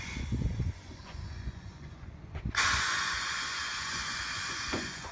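Compressed air hissing through the valve and air cylinders of a pneumatic sheet-metal folding machine as it is actuated. The hiss starts suddenly about two and a half seconds in and holds steady for nearly three seconds before cutting off.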